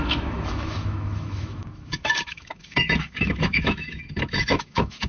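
Metal clinks and clanks from a brake rotor being handled and slid onto the front wheel hub's studs. The sharpest clank comes about two and a half seconds in, with lighter clinks around it.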